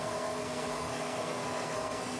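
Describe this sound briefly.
Small CNC router spindle running steadily as its cutter engraves a cylindrical workpiece turned on a rotary axis. It makes a continuous whine with several held tones that shift slightly in pitch part-way through.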